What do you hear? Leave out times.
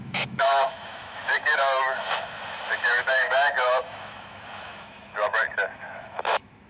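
EMD GP38-2 diesel locomotive's 16-cylinder two-stroke engine running with a steady drone as it moves, its wheels clicking over rail joints, the clicks coming faster and faster as it picks up speed.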